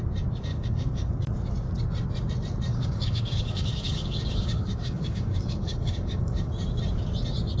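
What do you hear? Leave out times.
Outdoor ambience.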